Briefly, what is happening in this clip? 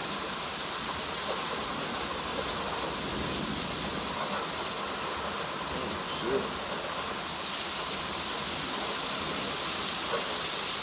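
Steady rain falling in a thunderstorm.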